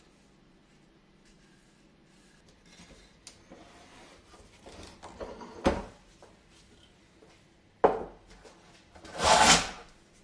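Beech-bodied shooting plane with a steel side plate pushed along a shooting board, shaving the end grain of a wooden block. A scraping stroke swells to a peak a little past halfway, a sharp knock follows, and then a louder cutting stroke comes near the end.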